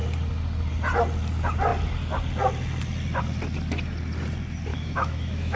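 Dogs barking and yipping, many short barks scattered through, over a steady low hum.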